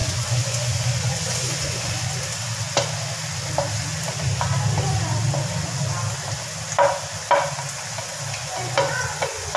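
Chicken frying in hot oil in a wok, a steady sizzle, as sliced green peppers, carrots and onions are pushed off a plate into it. A spoon scraping the plate and knocking against the plate or wok gives several sharp clicks, the loudest two a little past six and a half seconds in.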